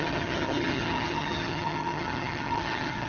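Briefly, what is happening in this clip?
Double-stack intermodal freight train's container well cars rolling past.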